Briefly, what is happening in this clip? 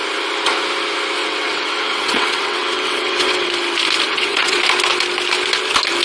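Screw cone log splitter turned by a jacked-up car's front wheel hub, running with a steady hum.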